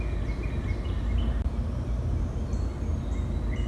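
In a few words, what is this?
animal trill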